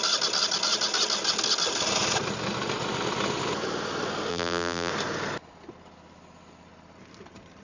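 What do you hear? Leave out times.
A cold engine, the Wood-Mizer LT40 sawmill's, starting in freezing weather.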